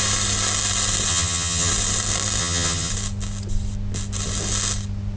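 Flux sizzling under a soldering iron tip dragged across the pins of a surface-mount chip: a steady hiss for about three seconds, then a few short bursts. A steady low hum sits underneath.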